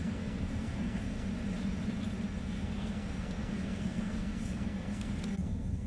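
Steady low drone of the Beetle jetfoil high-speed ferry's engines heard inside the passenger cabin. Near the end the higher hiss drops away suddenly, leaving the low hum.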